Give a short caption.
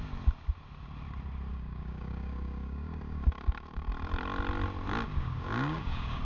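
Motocross bike engine revving hard and easing off again and again as it is ridden round the track.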